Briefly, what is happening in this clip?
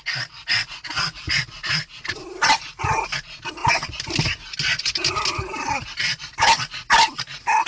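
Miniature pinscher barking and yipping frantically inside a car, a rapid string of sharp barks with no let-up: an agitated, aggressive outburst at other dogs in view.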